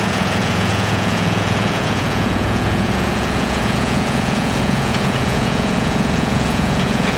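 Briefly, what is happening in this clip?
GX2113 wood chipper with its large electric drive motor running steadily and loudly, mixed with the engine of an excavator working beside it.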